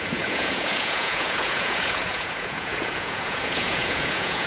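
Sea waves washing over a rocky shore: a steady rushing wash that swells a little about half a second in.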